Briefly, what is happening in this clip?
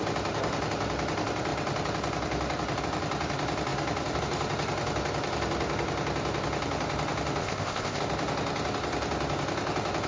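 CNY E900 computerized embroidery machine stitching a design, a fast, steady clatter of needle strokes. It is a test run after a mainboard replacement, with the machine running smoothly.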